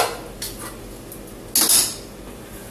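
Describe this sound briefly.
A utensil clinking and scraping against a frying pan and a plate as cooked kale and vegetables are served out, in irregular short clatters.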